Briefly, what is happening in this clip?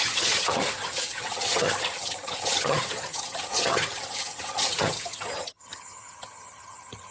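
Water running from a tap into a plastic basin, with repeated splashes of water scooped and poured as someone washes.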